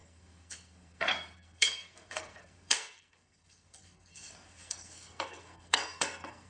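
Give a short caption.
Parts of a self-storing telescope and its pier being handled and unpacked: irregular clicks, knocks and rattles as pieces are taken out and the folding legs are opened.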